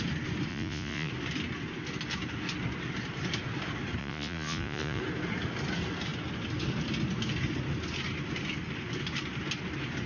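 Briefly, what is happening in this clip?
Miniature kiddie-ride train running around its small loop of track: a steady rumble of wheels on the rails with scattered clicks.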